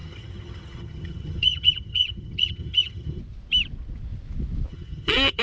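Duck call blown for teal: six short, high peeps spread over about two seconds, then near the end a louder, quick run of about five quacking notes. The calling sounds more like a seagull than a duck.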